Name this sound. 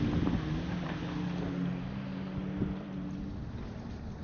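jet ski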